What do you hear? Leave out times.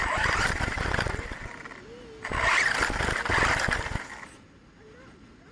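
HPI Savage XS Flux brushless RC truck running out of control through long grass, heard from its onboard camera: rough, rumbling motor and tyre noise that dips briefly, comes back.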